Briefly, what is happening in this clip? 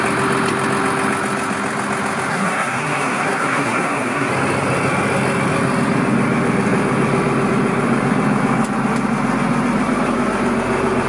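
Ford 7840 Powerstar tractor's diesel engine idling steadily.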